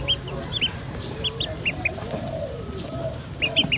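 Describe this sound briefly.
A crowd of ducklings peeping, many short high peeps overlapping in a constant chatter, with a few lower, softer calls now and then.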